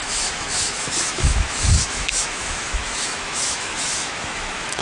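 Whiteboard eraser rubbing back and forth across a whiteboard in repeated dry strokes, about two or three a second, wiping the board clean. A couple of soft low thumps come about a second and a half and two seconds in.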